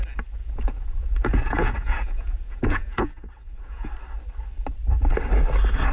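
Wind buffeting an action camera's microphone as a steady low rumble, with sharp knocks and rustling from the camera and its pole being handled, several times over.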